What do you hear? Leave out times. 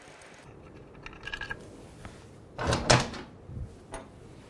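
Scattered small metallic clicks and clinks of steel bolts and special tools being unscrewed, lifted out and threaded by hand on a motorcycle clutch pressure plate.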